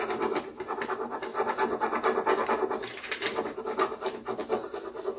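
Fingertips rubbing a rub-on decor transfer onto a drawer front, a faint, irregular scratching on the clear plastic backing sheet as it is worked and peeled away.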